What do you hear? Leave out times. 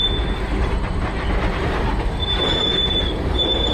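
Freight train gondola cars rolling past close by, their wheels rumbling steadily over the rails.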